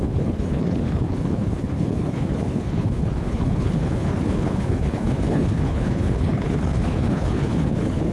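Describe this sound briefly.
Sea surf breaking steadily along the shore, under a loud low rumble of wind buffeting the microphone.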